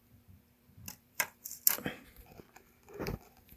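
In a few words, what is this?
plastic bag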